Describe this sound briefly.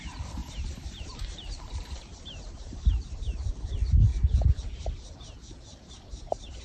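Birds calling from the bush in a run of short, repeated falling chirps.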